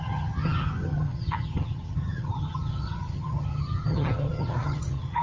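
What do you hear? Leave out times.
Scattered short chirping calls, each sliding down in pitch, over a low steady hum.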